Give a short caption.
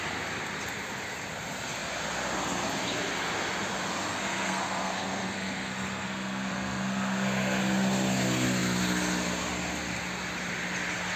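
Motor vehicle traffic running steadily.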